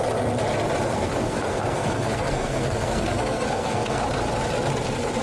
Nova Gorica, Slovenija - Žleb za Bevkovim trgom
The rain gutters furious vomit.
Nova Gorica, Slovenia, 6 June 2017